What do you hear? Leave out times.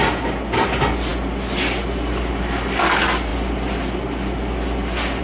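Someone rummaging at a counter for a spoon: scattered light clicks and knocks of utensils and containers being moved.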